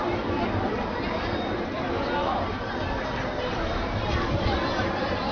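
Chatter of many people talking at once, a steady babble of overlapping voices with no single clear speaker.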